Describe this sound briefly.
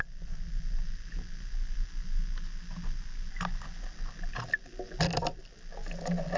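Underwater sound through a GoPro's sealed underwater housing: a steady muffled rumble of moving water, with scattered sharp clicks and knocks.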